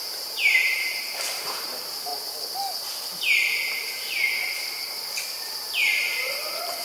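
Forest ambience: a steady high-pitched insect drone, with a bird calling four times, each call a short note that drops quickly in pitch and then holds.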